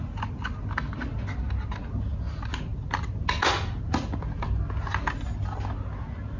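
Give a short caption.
Irregular clicks and knocks of a plastic RC transmitter being handled, with its AA batteries rattling in the open battery compartment and its battery cover being fitted, including a few sharper snaps.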